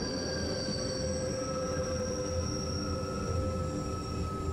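Rhaetian Railway Bernina-line train running on the tight Montebello curve, its wheels squealing against the rails. Several steady high squealing tones sit over the low running noise of the train.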